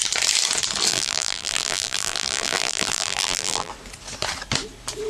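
Foil booster-pack wrapper crinkling and tearing as it is opened and handled. The dense crinkling dies down about four seconds in, leaving a few light rustles.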